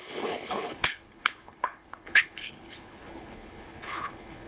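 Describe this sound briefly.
Hitachi MRO-S1KS microwave oven humming steadily while its control panel gives a quick run of short beeps; the hum stops suddenly with one last beep.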